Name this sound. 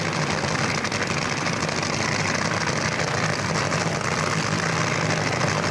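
race car engine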